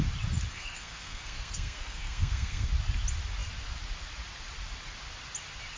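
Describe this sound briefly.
Outdoor lawn ambience.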